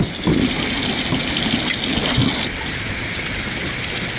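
Long wire bottle brush scrubbing the inside of a wet glass vase in quick strokes, with water sloshing and a few light knocks against the glass in the first half.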